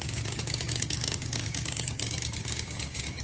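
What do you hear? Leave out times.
ProCharger-supercharged V8 of a drag-racing Corvette running at a loud, steady idle as the car backs up toward the starting line.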